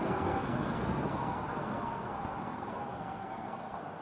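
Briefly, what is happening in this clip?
Prototype electric go-kart at speed, heard from the driver's seat: a steady rush of wind and tyre noise on asphalt, easing off gradually, with a faint wavering whine in it.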